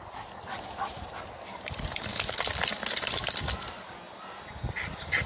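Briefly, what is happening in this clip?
Rottweiler, wet from the pond, shaking water from its coat.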